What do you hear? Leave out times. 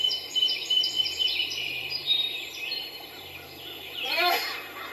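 A small bird chirping over and over.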